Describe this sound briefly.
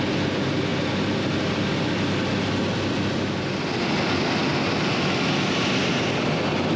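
Float plane's propeller engine running loud and steady with a humming drone.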